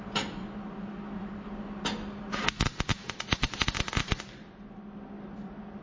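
A short burst of arc welding on thin sheet steel, a rapid irregular crackle lasting under two seconds about two and a half seconds in: an attempt at a tack weld joining a new floorpan edge to the transmission tunnel.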